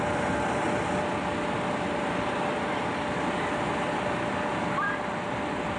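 A machine running steadily: a constant loud drone with a steady whine over it.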